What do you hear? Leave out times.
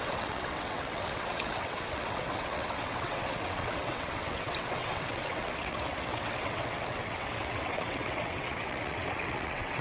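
Shallow stream flowing over rocks, a steady rush and gurgle of water with a small cascade spilling between boulders.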